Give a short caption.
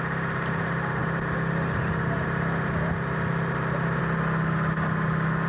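Crane engine idling steadily, an even mechanical hum.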